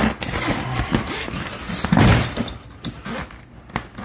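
Handling noise from a wheeled airbed case on a concrete floor: knocks and rustling, with one louder thump about two seconds in.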